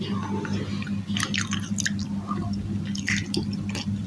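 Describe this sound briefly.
Two people chewing soft cheese-topped bread.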